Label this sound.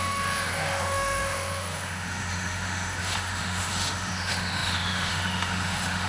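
RC plane motor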